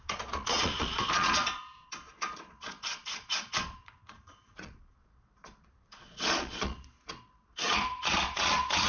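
Milwaukee cordless impact wrench with a 13 mm socket hammering in rapid bursts over a motor whine, snugging nuts down onto bolts: one long burst at the start, a few short pulses, then two more bursts near the end.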